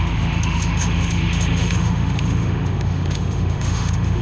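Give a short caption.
Scattered metallic clinks and jingling as a spinnerbait's blade and hooks are handled while unhooking a chain pickerel, over a steady low hum.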